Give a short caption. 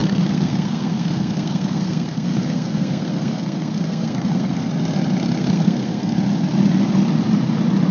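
A pack of dirt-track racing karts with stock Briggs & Stratton Animal single-cylinder engines, running hard around the oval.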